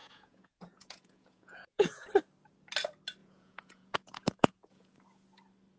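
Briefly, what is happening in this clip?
Handling noise from a phone being moved about: scattered clicks and knocks with a few short rustling bursts.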